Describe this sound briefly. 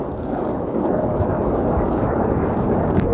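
Formation flypast of a KC-130J tanker with F-35 and F/A-18 jets.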